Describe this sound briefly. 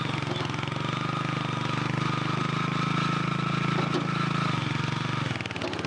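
Compact mini loader's small engine running, dipping in speed several times as it lugs under the load of the lift arms.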